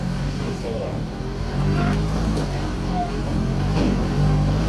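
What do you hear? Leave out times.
Polaris RZR side-by-side engines running hard and revving up and down on a steep dirt and rock climb, the throttle rising and falling with the machine's progress.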